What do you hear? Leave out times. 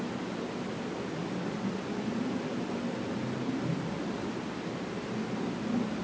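Steady hiss with a faint low hum: the background noise of an open microphone in a pause between words.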